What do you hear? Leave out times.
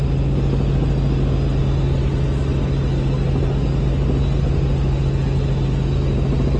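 Small helicopter in flight, heard from inside the cabin: a steady, loud drone of engine and rotors with a strong constant low hum.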